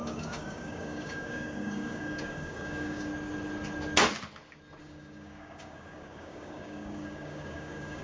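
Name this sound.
rifle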